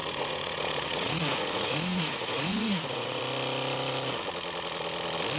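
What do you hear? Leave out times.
O.S. FF-320 Pegasus flat-four, four-stroke model aircraft engine running with its propeller.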